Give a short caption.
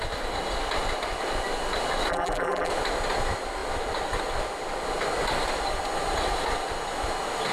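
An R32 subway train running along an elevated steel structure: a steady rumble of wheels on rail, with repeated clickety-clack clicks as the wheels cross rail joints and a faint steady high whine above it.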